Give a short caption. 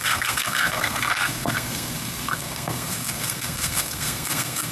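Fingers rubbing and raking wet sand and gravel against the bottom of a plastic gold pan, a faint gritty scratching that comes in short spells.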